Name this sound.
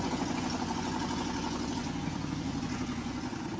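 car engine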